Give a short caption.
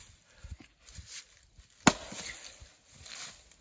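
Axe splitting firewood rounds: three sharp chops.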